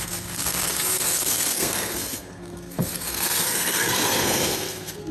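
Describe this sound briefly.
Tissue paper rustling and crinkling as a wrapped gift is pulled open by hand, in several noisy bursts.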